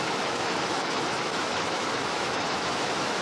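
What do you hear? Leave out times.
Steady rain falling, an even, unbroken hiss with no let-up.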